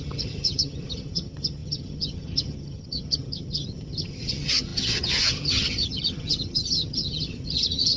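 Small birds chirping in short, high, repeated notes, a few a second, brightest about five seconds in, over a faint low rumble.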